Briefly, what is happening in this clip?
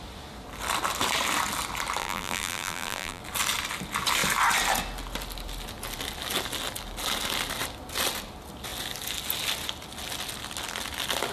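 Plastic cling wrap crinkling and rustling in irregular bursts as hands handle and peel it from a disc of chocolate truffle mixture, with quieter stretches between.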